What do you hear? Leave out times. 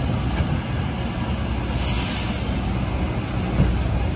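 KiHa 37100 diesel railcar pulling into a station: a steady low rumble of the engine and wheels.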